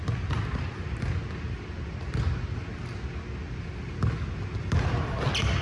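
Basketball dribbled on a hardwood gym floor, in irregular thuds that grow louder and come closer together near the end, with sneakers squeaking on the floor for a moment.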